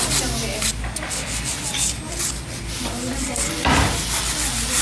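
Hand nail file rasping over long acrylic stiletto nails in repeated strokes, with one sharp knock about four seconds in.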